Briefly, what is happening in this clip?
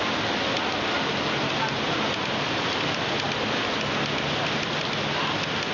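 Steady hiss of heavy rain.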